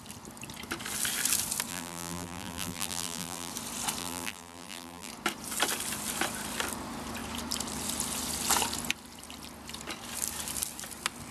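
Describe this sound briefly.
Homemade PVC hand dredge working muddy water and sand: water splashing as the dredge's load is pushed out into a plastic gold pan, and the tube sucking and stirring in a bucket of water, with many small clicks and splashes.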